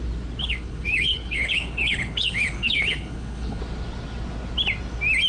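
Bird chirping: two runs of short whistled notes that hook up and down in pitch, about three a second, the first starting about half a second in and the second near the end.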